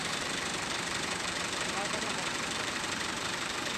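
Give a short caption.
Fiat 640 tractor's diesel engine running steadily while the tractor is loaded onto a truck bed.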